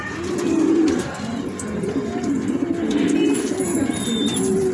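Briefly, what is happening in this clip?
A flock of domestic pigeons cooing, many low coos overlapping one after another, each rising and falling.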